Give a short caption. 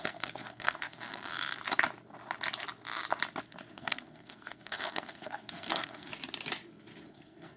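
Wrapper of a trading-card pack being torn open and crinkled by hand. A few light clicks come first.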